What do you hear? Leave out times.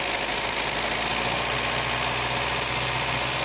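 Ford 1.3-litre petrol engine running, first at idle.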